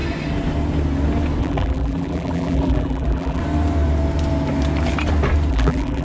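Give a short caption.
Bobcat E45 mini excavator's diesel engine running under load, with a steady whine, as the bucket digs a trench through rock; scattered knocks and scrapes come as the bucket strikes and drags stone.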